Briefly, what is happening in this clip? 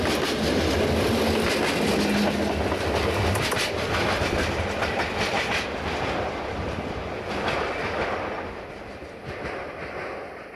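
TFC VT614 diesel multiple unit approaching and passing close by, its wheels clattering over the rail joints.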